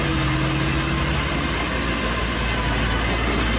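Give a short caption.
Heavy diesel engine of earth-moving machinery running, its revs shifting several times.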